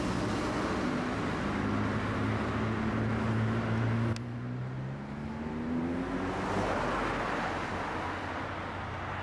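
Street traffic with vehicle engines pulling away, their pitch rising and falling. About halfway through the sound drops off abruptly, then another engine rises in pitch.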